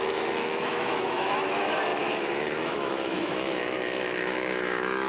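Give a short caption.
Dirt bike engines revving hard as the bikes race, their pitch wavering up and down with the throttle.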